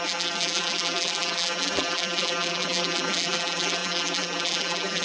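Ocean surf breaking and washing up the beach: a steady, even hiss.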